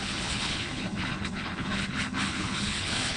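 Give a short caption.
Homemade hand-held roller sheet-metal bender rolling along the edge of a steel sheet, a continuous rubbing, scraping noise of the rollers working the flange as it is folded further over toward 170–180 degrees.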